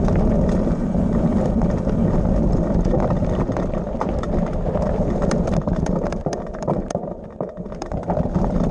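Off-road bike rolling over a rocky dirt trail: a steady rumble of tyres and wind, with frequent clicks, knocks and rattles from stones and the bike. The knocks come more often in the second half.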